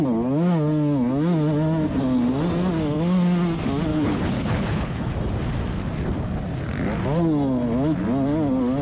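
Motocross bike engine heard from on board the bike, revving up and down repeatedly as the throttle is opened and shut. In the middle the engine note drops back under a rushing noise for a few seconds, then climbs again.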